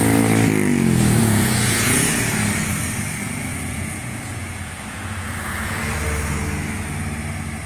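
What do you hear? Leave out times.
Heavy Hino truck diesel engines working on a road climb.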